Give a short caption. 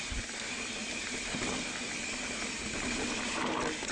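Ibis Ripley 29er mountain bike on a trail ride: a steady rush of tyre and wind noise with frequent short knocks and rattles from the bike over rough ground, and a thin high tone running through it.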